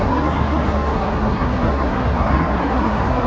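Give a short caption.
City street traffic: a steady wash of car and road noise with a constant low rumble.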